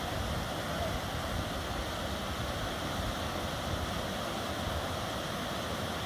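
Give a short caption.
Water pouring over a river weir, a steady, unbroken rush of falling water.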